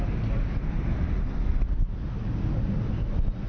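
Microphone handling noise: an uneven, loud rumbling and rustling as a clip-on microphone is fitted to clothing, over faint background voices.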